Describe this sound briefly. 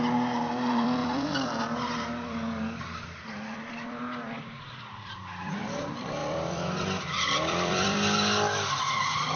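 Drift cars' engines revving hard, pitch rising and falling over and over, with tyres squealing as the cars slide sideways on the tarmac.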